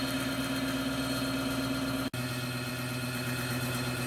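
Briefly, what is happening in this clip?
CNC horizontal boring machine cutting the bore of a large steel wheel hub: a steady metallic whine of spindle and boring tool in the steel, made of several held tones.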